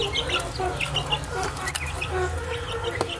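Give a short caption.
A flock of young chickens peeping and clucking nonstop while they feed, with many short, high chirps overlapping and scattered sharp clicks.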